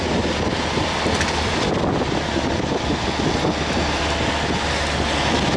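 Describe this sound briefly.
A car driving slowly up a narrow asphalt lane, with wind buffeting the microphone over a steady low engine and tyre rumble.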